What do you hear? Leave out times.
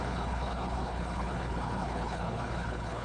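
Diesel engine of a Grove RT530E rough-terrain crane running at a steady pace, a deep, even engine note.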